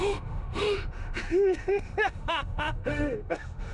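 A man gasping and crying out in a string of short yelps, each rising then falling in pitch, about three a second, with sharp breaths between them. A low rumble runs underneath.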